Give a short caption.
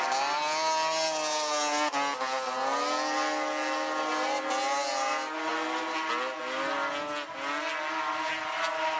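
Racing snowmobiles' two-stroke engines running hard around an oval track, several engine notes overlapping, their pitch rising and falling as the sleds pass and work through a turn.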